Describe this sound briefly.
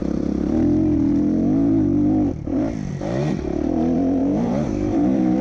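Motocross bike engine revving up and down as it is ridden, pitch climbing and falling repeatedly.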